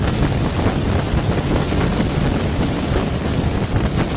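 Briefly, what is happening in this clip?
Wind rushing over a motorcycle-mounted camera's microphone at road speed, mixed with the steady running of the Honda CB900F's inline-four engine.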